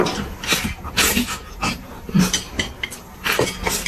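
Close-miked eating: a person chewing and swallowing mouthfuls of rice and chicken, with irregular short clicks of a utensil against the plate as the rice is shoveled in.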